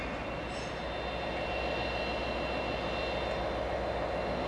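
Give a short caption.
Diesel locomotive running steadily as it hauls its coaches on the move.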